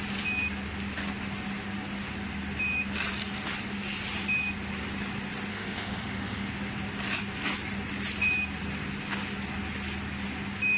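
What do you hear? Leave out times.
Steady drone of packaging machinery with a constant low hum, scattered clicks and knocks, and about six short high beeps from the touchscreen control panel as its keys are pressed.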